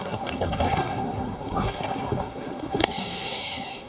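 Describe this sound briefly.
Scuba diver breathing through a regulator underwater, faint.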